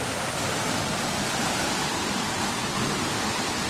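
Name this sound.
rushing noise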